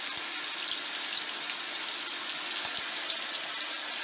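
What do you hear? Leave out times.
Ginger, garlic and chili sizzling steadily in hot sesame oil in a frying pan, with fine crackling: the aromatics being fried until golden.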